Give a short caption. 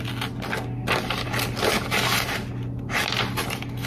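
Scissors cutting through a sheet of paper.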